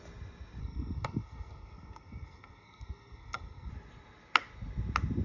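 A few sharp, scattered clicks, the loudest about four seconds in, over a low rumble of handling noise. The motorcycle's engine is not running.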